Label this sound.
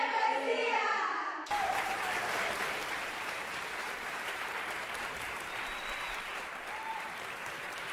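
applause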